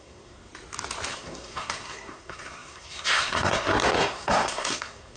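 Pages of a picture book being turned and handled, the paper rustling, loudest about three and a half seconds in.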